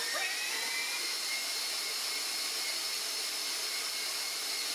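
Electric stand mixer running, its whisk beating a thick pie filling of sweetened condensed milk and egg yolks: a steady motor whine that rises a little in pitch in the first second, then holds.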